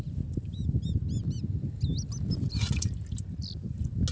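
Fish splashing in water in an aluminium pot, with small birds chirping in short repeated notes about a second in. An uneven low rumble runs under everything.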